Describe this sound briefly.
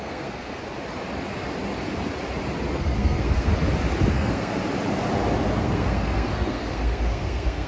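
Ocean surf washing onto the beach, with wind buffeting the microphone.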